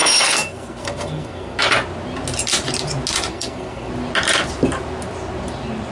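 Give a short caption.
Metal parts of an OS FF-320 Pegasus four-cylinder model engine clinking and tapping as it is taken apart by hand. A few light clicks come early.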